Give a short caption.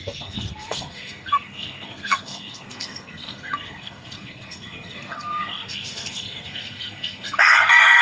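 Chickens clucking and giving short calls on and off.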